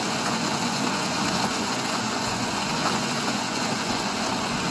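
Siemens EQ.300 bean-to-cup coffee machine's grinder running steadily, grinding beans for the second cup of a double brew.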